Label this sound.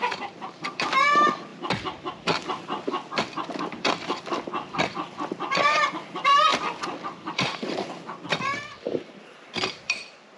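chicken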